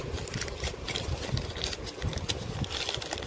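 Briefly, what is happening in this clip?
A paper carrier bag and the plastic wrapping inside it rustling and crinkling as they are handled, with irregular crackles and low handling bumps.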